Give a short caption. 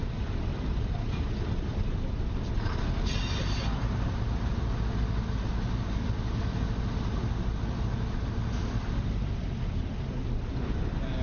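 Heritage diesel multiple unit on the move, a steady low rumble of its engine and running gear heard from inside the carriage.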